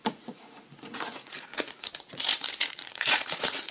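Foil trading-card pack being crinkled and torn open by hand: an irregular crackling that grows denser and louder over the last two seconds, its sharpest crackle near the end.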